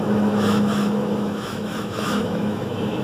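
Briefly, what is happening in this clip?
Steady low background hum and hiss.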